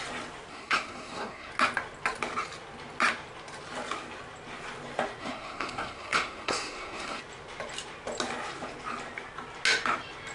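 Metal spoon stirring a thick mutton curry in a pressure cooker pot, scraping through the meat and clinking against the pot's sides at irregular intervals of a second or two, the sharpest clink about nine and a half seconds in.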